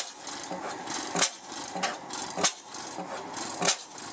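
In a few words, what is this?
oil field engine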